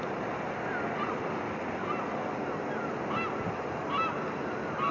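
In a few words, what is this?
bird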